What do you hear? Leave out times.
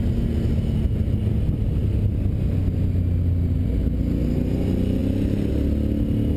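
Motorcycle engine pulling through a run of bends, its pitch rising under acceleration and dropping back several times, over steady wind and road noise.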